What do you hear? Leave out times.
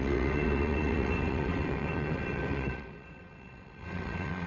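Coaster EMD F40PHM-2C diesel locomotive passing and pulling away.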